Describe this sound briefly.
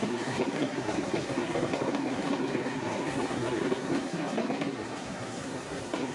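Izukyu 8000 series electric commuter train approaching and running past, with wheel clatter over rail joints and a thin whine that slowly falls in pitch as the train slows to stop at the platform. The sound builds up.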